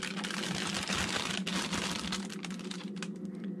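Clear plastic film wrapping crinkling and crackling as it is handled and peeled off a collapsible silicone bowl, a dense run of crackles that thins out near the end.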